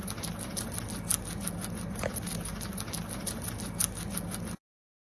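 Guinea pigs chewing long blades of fresh grass: a rapid, steady crunching of small clicks, which stops abruptly about a second before the end.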